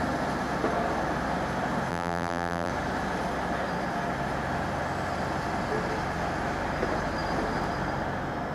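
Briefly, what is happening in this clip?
A train running through a railway station: a steady rumble with a low, even drone.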